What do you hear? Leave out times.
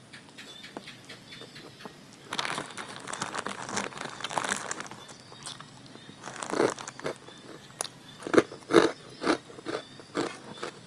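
A person chewing crisp food close to the microphone, crunching pork cracklings and raw vegetables.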